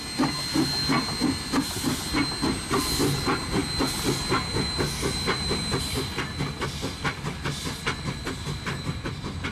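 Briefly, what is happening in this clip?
Queensland Rail C17 steam locomotive 974 hissing steam steadily.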